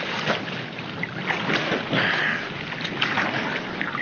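Water splashing and lapping right at a camera held at the water's surface as a person swims, with irregular splashes from the swimming strokes.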